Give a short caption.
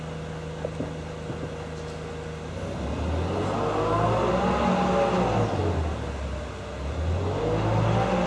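Mobile crane's diesel engine running steadily.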